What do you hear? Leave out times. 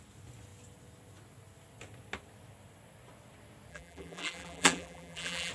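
Shells set down one by one on a toaster oven's metal tray with a few light clicks.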